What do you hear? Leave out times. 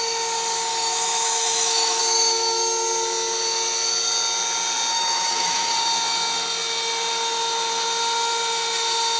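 Align T-Rex 450 electric radio-controlled helicopter flying, its brushless motor, gears and rotor giving a steady high whine.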